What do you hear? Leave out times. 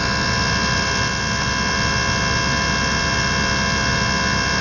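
Small electric pump running steadily, circulating water and air through a tank that holds an ultrasonic transducer.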